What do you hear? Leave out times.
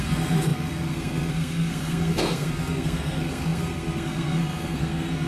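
Steady machine hum of a small restaurant's room equipment, such as ventilation or refrigeration, holding several fixed tones.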